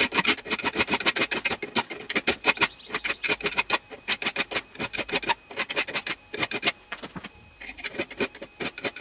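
A flat steel file rasping along the edge of a vise-clamped steel kitchen knife to sharpen it, in quick repeated strokes with a brief pause about seven and a half seconds in.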